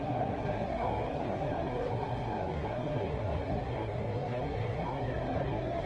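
Steady running noise of a Lahore Orange Line metro train, heard from inside the moving carriage, with a faint high whine above it.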